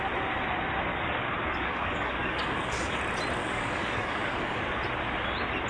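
Mountain stream rushing over boulders and small cascades: a loud, steady rush of water.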